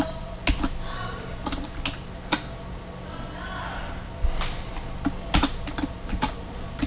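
Typing on a computer keyboard: irregular, scattered keystroke clicks.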